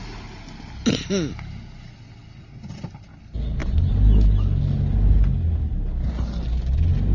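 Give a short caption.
Daihatsu Terios 4WD engine running at low speed as the car crawls over a rutted dirt track.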